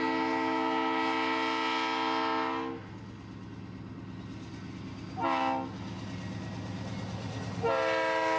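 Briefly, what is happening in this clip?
Diesel freight locomotive's multi-note air horn sounding two long blasts, one short and one long, the standard grade-crossing signal, over the rising rumble of the approaching train. The last blast sags slightly in pitch as the locomotive passes, and the rolling rumble of the tank cars follows.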